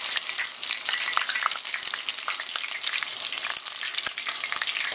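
Pieces of fish in tempura-style batter deep-frying in hot vegetable oil: a dense, steady crackle and sizzle of bubbling oil.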